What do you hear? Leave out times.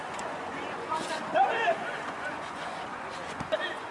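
Voices shouting on a football pitch during open play.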